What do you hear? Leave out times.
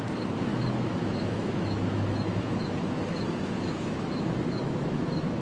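Steady outdoor background noise.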